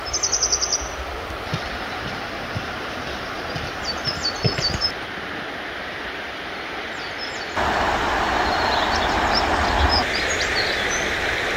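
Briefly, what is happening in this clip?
Small forest birds giving short, high chirps and calls here and there over a faint, steady rush of mountain stream water.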